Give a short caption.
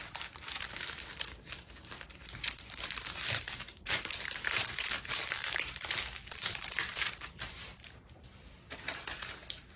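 Clear plastic sleeves crinkling and rustling as they are handled and envelopes are slid into them, in irregular crackles that come and go with a few quieter pauses.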